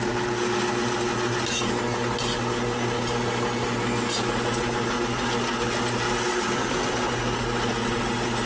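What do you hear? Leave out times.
A 350-watt Sunbeam MixMaster Heritage Series stand mixer's motor runs steadily at a raised speed with its dough hooks kneading atta dough. A few brief clicks come as a spatula pushes the dough against the steel bowl.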